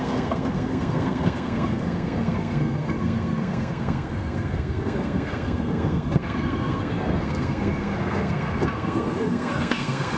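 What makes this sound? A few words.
train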